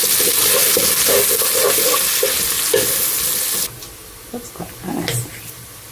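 Sliced onions sizzling as they fry in butter in a pot, with a wooden spoon scraping and stirring through them. About three and a half seconds in, the sizzling cuts off suddenly, leaving a quiet background with a few faint clicks of a knife and fork cutting a cooked sausage.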